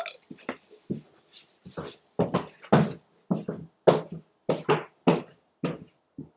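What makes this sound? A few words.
burp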